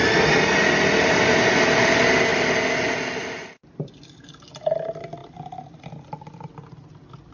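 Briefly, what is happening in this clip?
A few clicks and knocks.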